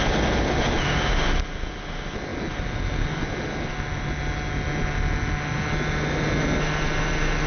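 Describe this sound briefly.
RC trainer model airplane's engine and propeller heard from an onboard camera in flight, running steadily with rushing wind, its pitch wavering as the plane flies.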